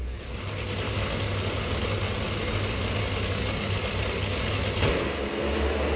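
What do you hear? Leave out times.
A pair of dragsters making a run down the drag strip.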